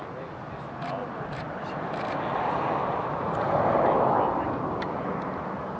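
A vehicle passing by, its tyre and engine noise swelling to a peak about four seconds in and then fading.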